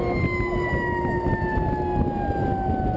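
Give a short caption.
Fire truck's mechanical siren held at a steady wail.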